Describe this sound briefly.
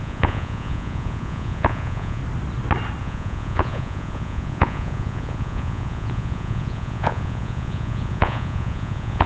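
Basketball bouncing on an outdoor asphalt court.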